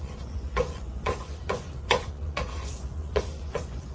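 Metal cutlery clinking against a plate, about two light taps a second, each with a short ring, over a steady low hum.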